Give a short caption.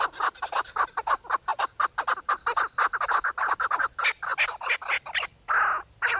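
Chukar partridges calling: long, fast runs of short, repeated clucking notes that go on nearly without a break.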